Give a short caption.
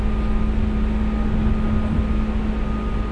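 Onboard a JR West 201 series thyristor-chopper electric train accelerating, heard inside its motor car: the MT60 DC traction motors and gears whine in several tones that slowly rise in pitch, over a steady low rumble.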